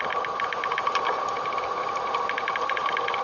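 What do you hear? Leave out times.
Underwater sound: a steady hum.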